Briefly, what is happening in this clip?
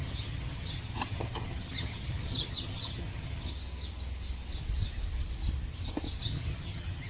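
Small birds chirping over and over in short, falling calls above a steady low outdoor rumble.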